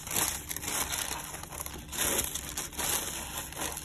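Rose gold metallic tissue paper crinkling and rustling as gloved hands fold it closed over the contents of a cardboard shipping box, swelling and fading several times.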